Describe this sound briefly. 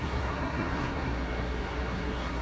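Caterpillar 972H wheel loader's diesel engine idling: a steady, fairly quiet low rumble.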